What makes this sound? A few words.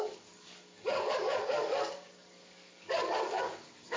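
dog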